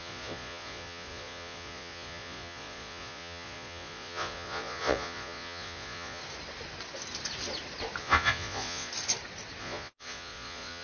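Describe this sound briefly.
Scattered sharp knocks and taps from hand building work.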